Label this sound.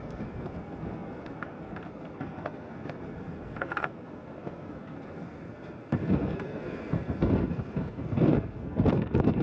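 wind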